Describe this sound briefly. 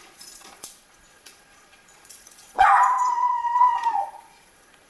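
Small dogs licking at plastic peanut butter jars, with faint clicks and scrapes.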